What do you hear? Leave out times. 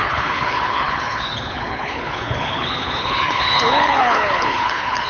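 Hall ambience at an indoor volleyball match: a steady crowd of voices.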